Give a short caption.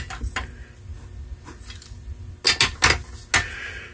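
Socket ratchet clicking in short runs as the head bolts of a small lawnmower engine's aluminum cylinder head are snugged down, with brief pauses between bolts.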